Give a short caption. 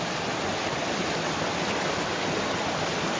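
Shallow mountain stream rushing over and between rocks in small cascades: a steady rush of water.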